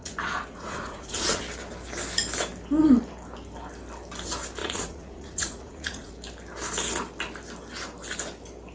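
Close-up eating sounds from a spam kimchi hot pot meal: irregular chewing, smacking and small wet clicks, with a short hum-like murmur about three seconds in.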